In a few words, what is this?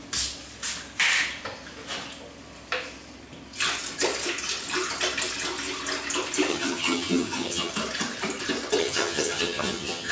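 water pouring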